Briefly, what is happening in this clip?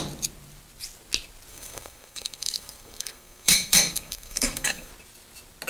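A hammer tapping a thin steel punch or pry tool against the steel dust cover of an Adwest power steering box's input shaft seal, to drive it off. Sharp metallic taps with a ringing edge come in quick runs of four or five, with short pauses between, plus a few single taps.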